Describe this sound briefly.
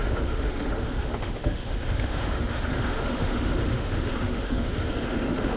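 Steady wind rush buffeting the camera microphone, with the rumble and rattle of a mountain bike riding down a dirt trail.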